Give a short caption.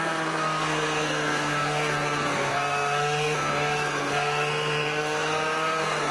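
Go-kart engine running hard through a lap, heard from on board.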